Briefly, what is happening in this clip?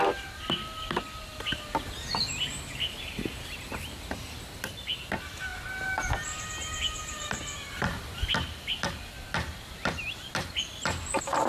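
A wooden club pounding stakes into soil to hold bamboo edging poles.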